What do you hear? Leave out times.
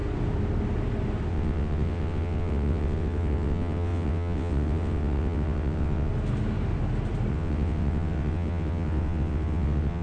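Bus driving steadily along an open road, heard from inside: a constant low engine and drivetrain hum over even road and tyre noise.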